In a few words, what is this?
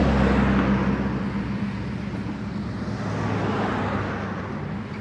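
traffic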